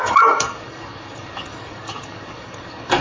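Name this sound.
call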